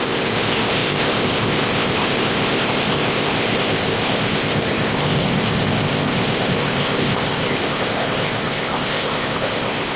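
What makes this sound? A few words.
noise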